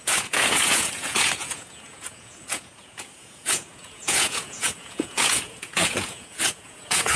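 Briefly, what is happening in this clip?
A knife slicing the tough, prickly skin off a whole pineapple: a string of short, sharp, irregular cutting strokes.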